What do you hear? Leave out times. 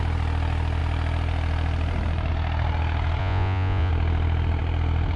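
Turbocharged diesel engine of a New Holland 3630 Plus tractor running steadily under load as it pulls a disc harrow through ploughed soil.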